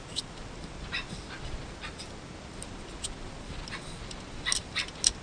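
Scattered light plastic clicks and handling noise from a toy Nerf blaster being loaded with foam darts, with two sharper clicks near the end.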